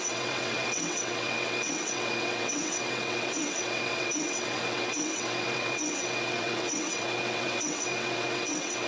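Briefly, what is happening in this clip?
Radial arm saw with a thin fret-slotting blade running with a steady high whine while it cuts fret slots into a glued-on fretboard. The cuts come as a quick, even series of repeated strokes, pause briefly.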